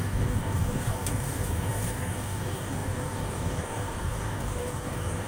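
Open-sided passenger shuttle car moving along a paved road: a steady low rumble of the ride with a faint steady hum above it.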